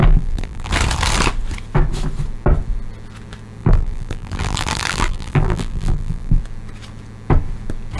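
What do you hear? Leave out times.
A deck of oracle cards shuffled by hand.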